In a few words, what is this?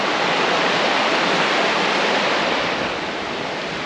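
river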